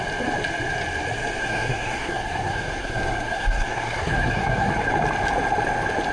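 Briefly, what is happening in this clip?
Underwater ambience picked up by a camera in a waterproof dive housing: a steady muffled hiss with a constant hum.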